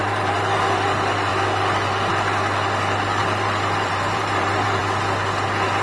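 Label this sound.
pipe bender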